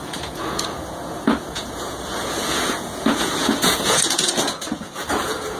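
Pet rabbits scampering on a bare plywood floor: a few sharp knocks and scuffles from their feet, bunched together about three to four and a half seconds in.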